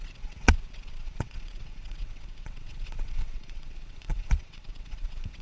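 Mountain bike descending a rough dirt forest trail, heard from a helmet-mounted camera: a low rumble of the ride with several sharp knocks and clicks as the bike goes over bumps, the loudest under a second in.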